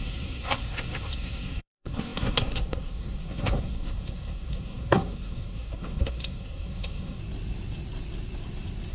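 Scattered light clicks and knocks from hands handling and fitting the parts and fasteners of an excavator cab's seat and joystick console, over a steady low rumble. The sound cuts out for a moment about one and a half seconds in.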